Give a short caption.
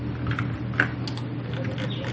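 Computer keyboard keys and mouse buttons clicking irregularly as shortcuts and selections are made, over a faint steady hum.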